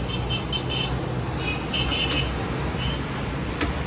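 Steady low rumble of road traffic, with faint high chirps in the first half and a single sharp click near the end.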